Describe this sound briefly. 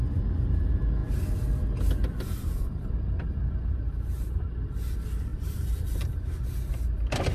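Car cabin noise while driving: a steady low rumble of engine and tyres heard from inside the car.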